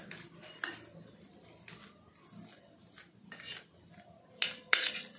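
Steel fork scraping and tapping against a stainless steel plate as it mashes boiled potatoes, in irregular strokes, the loudest about four and a half seconds in.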